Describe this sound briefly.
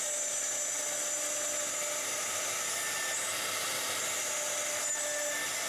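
YM4 1325 four-spindle CNC wood router cutting particle board: a steady high-pitched whine of the spindles with cutting noise from the bits.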